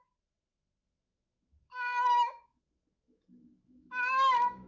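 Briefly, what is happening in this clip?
A cat meowing over and over.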